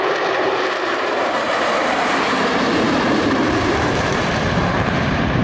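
Jet noise from the Blue Angels' four F/A-18 Hornets flying in diamond formation: a steady, loud rush that grows deeper about halfway through.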